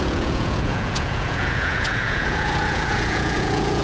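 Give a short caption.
Go-kart engine running hard, heard onboard.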